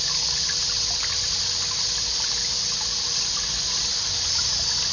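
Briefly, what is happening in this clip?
A steady, high-pitched insect chorus.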